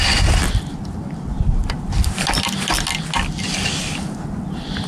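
Spinning reel and rod being handled: a brief hiss at the start, then a cluster of sharp metallic clicks two to three seconds in.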